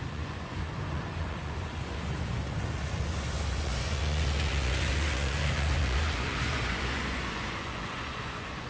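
Steady rain falling, with a car driving past on the wet road: its tyre hiss and low hum swell to a peak about halfway through and fade away near the end.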